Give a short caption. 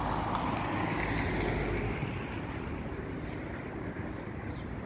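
A TrolZa-62052.02 trolleybus in motion.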